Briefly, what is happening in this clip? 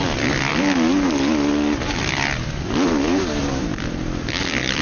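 Motocross bike racing, heard from a camera mounted on the bike: the engine revs rise and fall again and again as the rider works the throttle through turns and straights.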